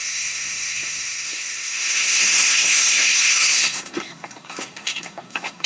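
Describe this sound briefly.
Heat gun blowing hot air over freshly poured epoxy resin in a mould to pop air bubbles.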